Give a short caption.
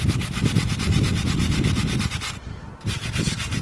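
Worn hand wire brush scrubbing a steel Range Rover P38 brake caliper carrier in quick back-and-forth strokes, cleaning the pad contact patches.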